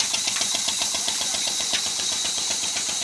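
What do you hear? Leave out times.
Old Ruston Hornsby stationary diesel engine running steadily under belt drive, a regular knocking beat of firing strokes.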